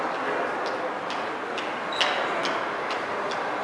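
Footsteps of hard-soled shoes clicking on a polished marble floor at about two steps a second, over steady room noise; one click a little past the middle is louder.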